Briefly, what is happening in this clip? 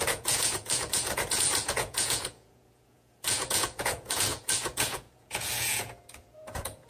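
1957 Royal Aristocrat manual typewriter being typed on quickly: rapid runs of typebar strikes against the platen.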